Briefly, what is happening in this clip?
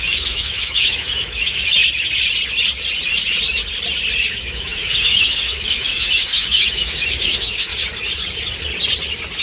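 A large flock of budgerigars (parakeets) chattering and warbling continuously, a dense mass of overlapping chirps.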